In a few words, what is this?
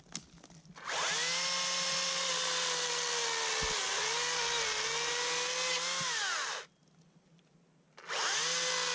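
chainsaw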